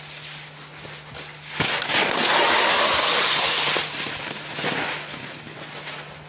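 Skis of a walker-frame ski attachment hissing and scraping over crusty snow as the rider slides past close by, swelling for a couple of seconds midway and then fading. A sharp click comes just before it.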